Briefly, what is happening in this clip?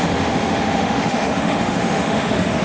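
ERNST PLUTON sheet-metal deburring machine running, a steady mechanical noise with a constant hum.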